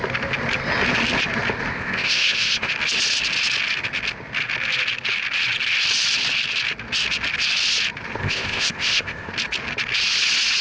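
Wind blowing across the camera's microphone: a loud, gusty hiss with many brief dropouts.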